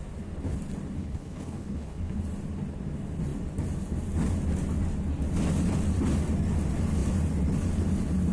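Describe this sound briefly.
71-623-02 (KTM-23) tram running along its track, heard from inside the car.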